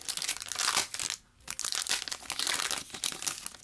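Foil trading-card pack wrapper being torn open and crinkled by hand: a rapid run of crackles, loudest about a second in, with a brief pause about one and a half seconds in.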